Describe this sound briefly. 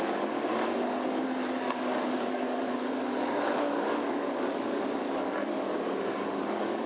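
Several BriSCA F1 stock cars' V8 engines racing together, a dense continuous din with engine notes rising and falling as cars accelerate and lift through the bend.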